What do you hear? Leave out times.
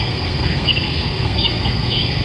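African savanna ambience.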